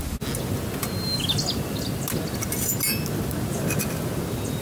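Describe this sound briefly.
Metal camping gear handled on a small camp table.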